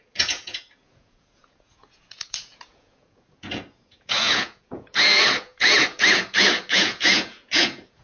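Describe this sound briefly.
Cordless electric screwdriver driving Torx screws into an oven door's metal frame.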